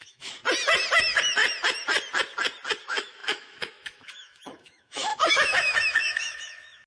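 High-pitched laughter in quick repeated pulses, in two runs with a short break about four and a half seconds in.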